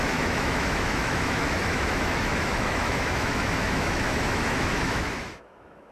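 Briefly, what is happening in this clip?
Fast-flowing floodwater torrent rushing, a steady, even rush of water.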